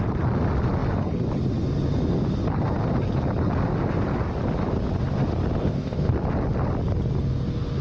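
Wind rushing loudly over the microphone on a Triumph sport motorcycle riding at highway speed, with the engine's steady drone underneath.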